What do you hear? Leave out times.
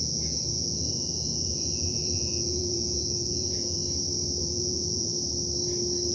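Steady high-pitched cricket chorus over a constant low industrial machinery hum with a droning tone.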